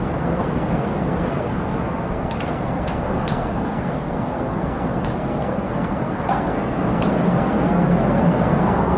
In an old abandonned building in the first settlement of the city the water is pouring out of the cellar and the ice is everywhere.
Komi Republic, Russia, 2 June 2013